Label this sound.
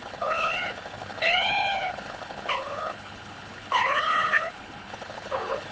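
cat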